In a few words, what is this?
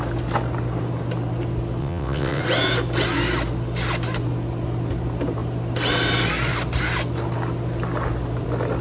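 cordless drill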